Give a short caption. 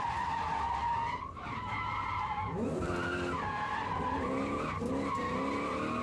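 Car engine revving up and down, with tyres squealing.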